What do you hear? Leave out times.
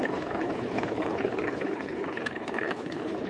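Steady rolling rumble of a ride-on miniature train's cars running along the track, heard from aboard.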